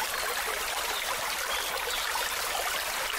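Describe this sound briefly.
Water trickling and babbling steadily, like a small stream.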